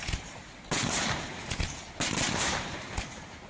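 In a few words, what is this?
fireworks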